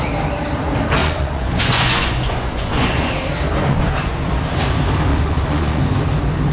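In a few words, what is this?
ghost train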